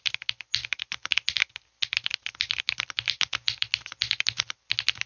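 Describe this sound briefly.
Fast typing on a Monsgeek M2 aluminium mechanical keyboard with lubed Akko Cream V3 switches and Akko Cream keycaps, its case filled with polyfill: a dense run of keystroke clacks.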